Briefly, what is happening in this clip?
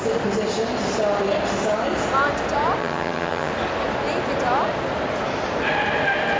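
Steady murmur of crowd voices in a large show hall, with dogs barking and crying somewhere in the hall.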